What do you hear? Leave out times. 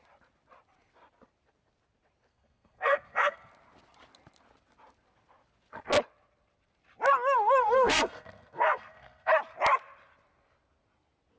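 Dogs barking in play in short, loud bursts: a pair of barks, a single sharp bark.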